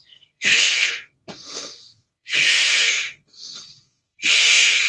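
A woman breathing hard through her mouth while holding a plank: three loud breaths about two seconds apart, with softer breaths between.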